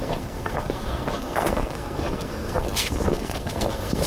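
Footsteps of a person walking on a paved street: a run of soft, short steps over faint street background.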